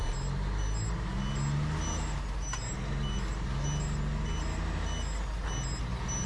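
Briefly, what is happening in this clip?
Kenworth truck's diesel engine pulling a loaded trailer away from a standstill, its pitch climbing and dropping several times as it works up through the gears. A rapid high beeping repeats throughout.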